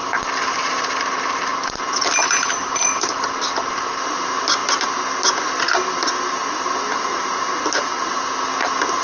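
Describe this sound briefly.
Metal measuring spoon clinking and tapping against a small stainless steel bowl while sauce ingredients are added, and a kitchen knife scraping chopped green onion off a wooden cutting board. Scattered light clinks and taps, with a longer scrape later on.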